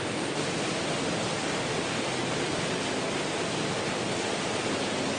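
Waterfall pouring into a sea cave: a steady, loud rush of falling water.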